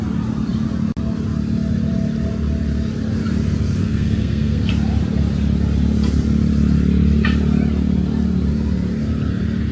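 A motor vehicle's engine running close by, a steady low rumble that grows louder until about seven and a half seconds in and then eases off as it passes.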